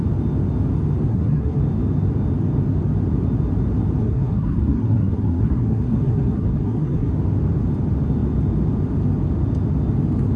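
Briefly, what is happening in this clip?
Steady cabin drone of a turboprop airliner's engines and propellers, deep and unchanging.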